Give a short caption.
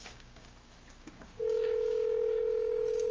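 Telephone ringback tone heard over a speakerphone.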